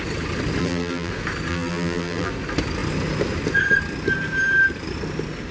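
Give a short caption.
Diesel engine of a JCB 3DX Super backhoe loader running.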